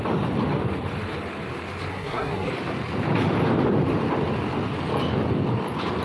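Diesel box truck running close by as it rolls across steel deck grating toward a ferry's loading ramp: a steady low engine and rolling rumble with a few faint knocks, swelling a little around the middle.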